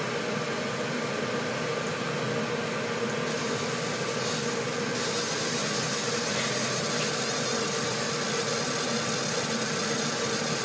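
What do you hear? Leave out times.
A 30 W fiber laser marker running with a steady machine hum.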